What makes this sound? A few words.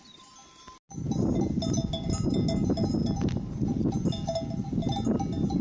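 sheep bells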